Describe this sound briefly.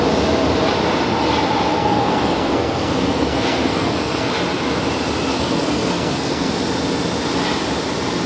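São Paulo Metro train pulling into an underground station.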